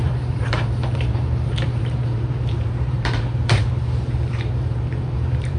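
Eating sounds: a fork clicking and scraping on a plate and chewing, a handful of short clicks, with a louder knock a little past halfway. A steady low hum runs underneath.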